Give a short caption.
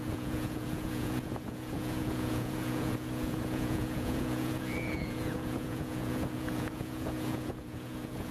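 Boat outboard motor running steadily at speed.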